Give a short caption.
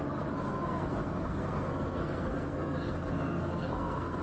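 A truck's engine running at a steady cruise as it drives along a road, a low drone that holds one pitch throughout.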